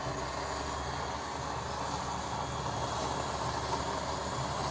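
Small electric blower fan of a used-oil burner stove running, a steady rushing hum as it forces air into the burning oil in the burner pot; it cuts off suddenly near the end.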